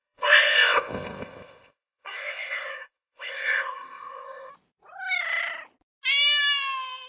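Domestic cat meowing: five meows in a row, each under a second and a half long, with short pauses between them.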